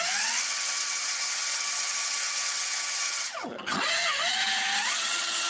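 Snap-on pneumatic cutoff tool running free with a high whine over the hiss of exhaust air. This first run is the worn tool before lubrication. About three seconds in it stops abruptly, then spins up again and settles on a higher-pitched whine: the same tool after a few drops of DiamondLube lubricant, spinning faster.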